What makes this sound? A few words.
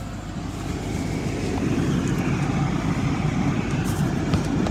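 car engine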